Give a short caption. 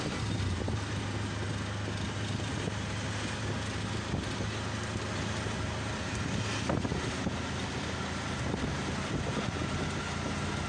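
Small auto-rickshaw (tuk-tuk) engine running steadily as it drives, heard from inside the open passenger cab along with road and wind noise.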